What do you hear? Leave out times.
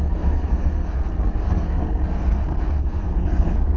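Steady low rumble of a vehicle driving at highway speed, heard from inside the cab, with road and wind noise.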